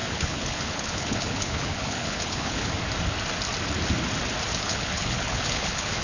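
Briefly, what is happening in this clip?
Steady rain falling.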